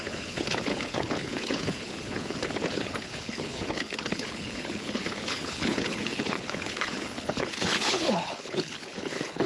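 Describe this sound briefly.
Mountain bike being ridden downhill over a rough trail: a continuous rush of tyres on dirt and rock, with the bike rattling and knocking over bumps.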